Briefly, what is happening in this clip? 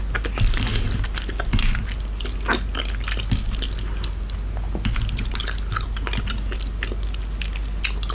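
Close-miked chewing and wet mouth sounds of eating creamy cheese gratin and cherry tomato, with many sharp clicks and smacks throughout. A steady low hum runs underneath.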